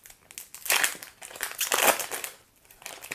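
Plastic wrapper of a football trading-card pack crinkling as the cards are pulled out of the opened pack, with two louder rustles about a second and one and a half seconds in and small clicks of the cards between them.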